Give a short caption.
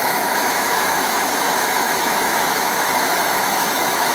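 Propane blow torch flame hissing steadily as it heats the can boiler of a homemade Hero's steam engine.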